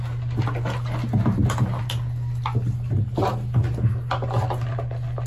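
Puppies eating dry kibble from a bowl: scattered crunches and clicks of kibble, over a steady low hum.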